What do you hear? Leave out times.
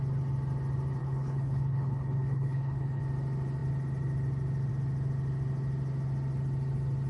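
Light helicopter's engine and rotors heard from inside the cabin: a loud, steady drone with a strong low hum.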